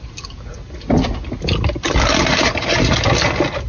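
Fried chicken being eaten: chewing and handling noises close to the microphone, starting about a second in, loudest in the middle and stopping near the end.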